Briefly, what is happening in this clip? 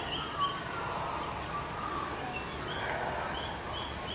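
Summer countryside ambience: birds calling, with one singing two runs of short, evenly repeated high notes early on, over a steady background hiss.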